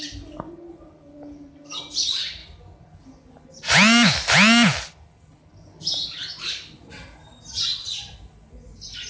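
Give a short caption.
House sparrows chirping in short bursts of rapid chirps, again and again throughout.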